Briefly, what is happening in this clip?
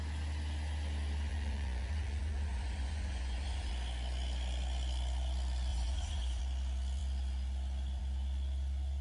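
Heavily loaded Hino cargo truck's diesel engine pulling slowly uphill.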